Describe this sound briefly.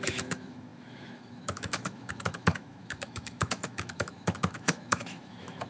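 Computer keyboard keys clicking in quick, irregular runs as a short line of text is typed.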